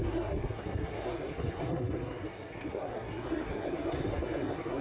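ATR 72 twin-turboprop airliner running at speed along the runway: a steady engine and propeller drone with a held hum. Wind gusts buffet the microphone, loudest about two seconds in.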